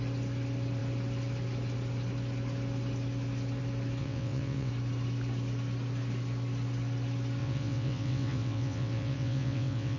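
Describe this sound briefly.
Aquarium pump humming steadily over a soft rush of circulating water.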